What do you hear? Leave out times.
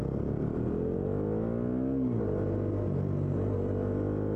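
Motorcycle engine running under way.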